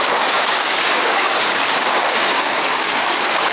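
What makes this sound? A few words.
floodwater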